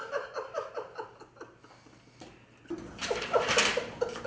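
A man laughing in short, quickly repeated chuckles, then laughing again more breathily about three seconds in.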